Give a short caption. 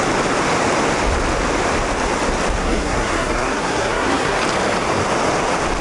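Whitewater river rapids rushing in a steady, unbroken wash of water. The river is running high.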